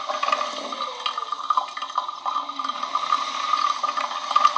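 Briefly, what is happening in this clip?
Coffee machine running: a continuous rushing hiss, with short wavering lower tones coming and going.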